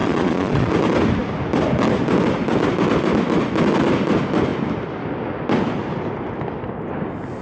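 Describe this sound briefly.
A 100-shot 30 mm fireworks cake firing in a rapid, unbroken barrage of launches and shell bursts.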